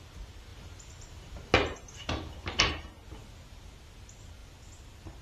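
Three sharp wooden knocks, a second apart, as wooden pieces are set down or bumped on a workbench. The first and last are the loudest.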